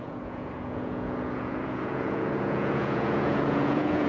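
Classic Jaguar XK coupé's straight-six engine running at a steady cruise as the car approaches along a road, the engine and tyre noise growing steadily louder as it draws near.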